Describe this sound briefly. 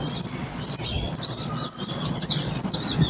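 Saffron finch singing.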